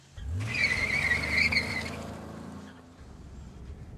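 Dodge Ram pickup truck pulling away hard: the engine revs up and the tyres squeal for about a second and a half, then the engine and road noise fade as it drives off.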